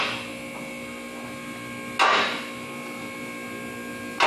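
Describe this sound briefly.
Eagle Equipment Mobileman mobile column lift raising a pickup truck bed.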